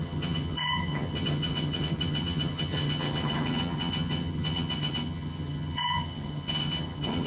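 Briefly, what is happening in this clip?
Otis hydraulic elevator car running up with a steady low hum.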